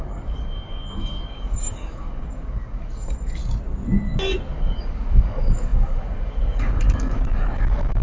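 Road and engine noise of a moving car heard from inside the cabin: a steady low rumble, with a few faint brief high tones and clicks.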